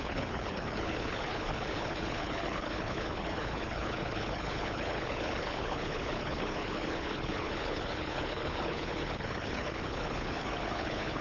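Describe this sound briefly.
9 hp go-kart engine running at racing speed, heard loud from on board the kart, its pitch rising and falling again and again as the throttle is opened and lifted, over a steady dense hiss.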